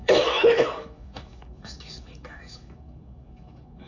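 A woman coughing, two sharp coughs about a third of a second apart near the start, followed by a few faint small sounds.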